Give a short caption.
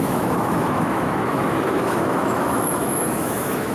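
Steady city road traffic: cars driving along the street close by.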